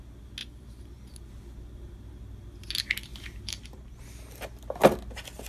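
Board-game pieces being handled: a couple of faint clicks, then from about halfway a plastic bag crinkling and sharp clacks of small plastic pieces, the loudest about four and a half seconds in.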